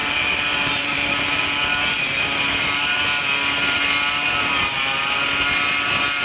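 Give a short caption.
Handheld angle grinder with a cutting disc running steadily under load as it cuts through a large floor tile: a loud, continuous motor whine over a harsh grinding hiss, starting abruptly at the outset.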